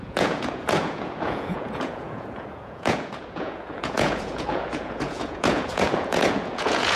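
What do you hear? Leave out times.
Fireworks and firecrackers going off from a fishing boat on the river.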